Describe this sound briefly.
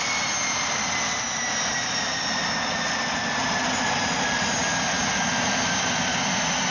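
Pilatus PC-24's twin Williams FJ44-4A turbofan engines running at taxi power: a steady loud jet rush with a high whine.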